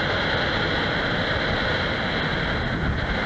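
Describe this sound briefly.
Wind buffeting the microphone on an exposed ridge with a low, uneven rumble, over a steady high-pitched hiss that holds throughout.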